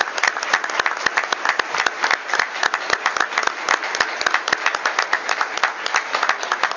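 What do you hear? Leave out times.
Audience applauding: many people clapping at once, breaking out suddenly and holding steady.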